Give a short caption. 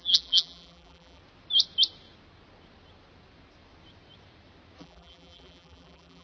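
Quail (batair) calling.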